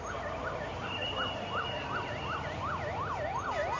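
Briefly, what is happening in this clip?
Ambulance siren in fast yelp mode.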